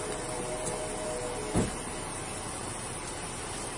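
Steady roadside vehicle noise under a constant high hiss, picked up on a police body-camera microphone, with a single short knock about two seconds in.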